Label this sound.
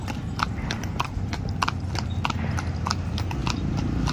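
horse hooves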